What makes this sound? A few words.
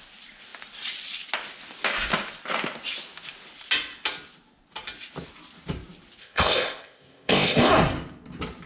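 impact wrench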